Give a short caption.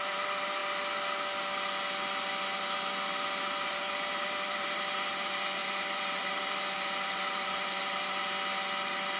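Heat gun blowing steadily, heating a lead slide sinker held over its nozzle: an even rush of air with a steady motor whine.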